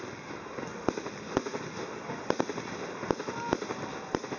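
Fireworks display: about a dozen sharp, irregular pops of bursting shells over a steady hiss.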